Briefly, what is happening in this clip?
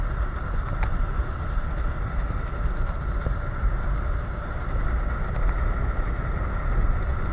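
Electric scooter ridden at speed on asphalt: wind buffeting the microphone and tyre rumble, over a steady high whine from the electric motor.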